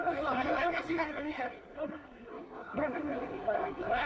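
Several people talking over one another in Nepali: casual chatter of onlookers close to the microphone.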